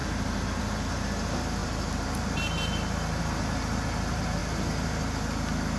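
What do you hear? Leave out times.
Hydraulic excavator's diesel engine running steadily close by while it holds a precast concrete drainage segment on slings.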